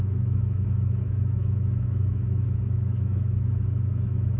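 Steady low hum that holds the same pitch and level throughout, with no other sound standing out.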